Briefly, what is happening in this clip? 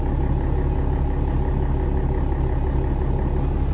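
GolAZ-AKA-5225 city bus engine heard from inside the cabin.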